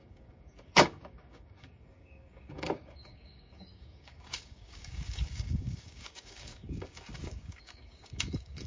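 Hand-work on automotive A/C lines and the accumulator in an engine bay: a sharp click about half a second in, the loudest sound, then scattered knocks and taps with some rubbing, handling noise in the middle.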